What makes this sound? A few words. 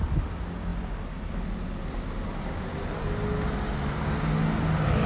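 vehicle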